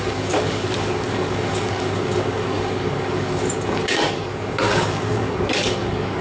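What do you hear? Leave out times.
Bread slices toasting in butter on a nonstick tawa, sizzling steadily, with frequent short scrapes and taps of a spatula against the pan as the slices are spread and turned.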